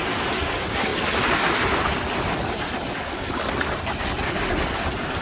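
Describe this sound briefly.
Small waves breaking and washing up over the sand, with wind buffeting the microphone.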